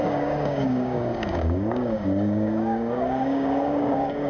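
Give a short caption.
Lada Niva's engine held at high revs as it pushes through deep mud.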